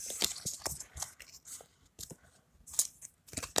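Foil wrapper of a Pokémon trading-card booster pack crinkling and crackling in the hands as the pack is worked open. The crackling is dense for the first second and a half, then comes in scattered bursts.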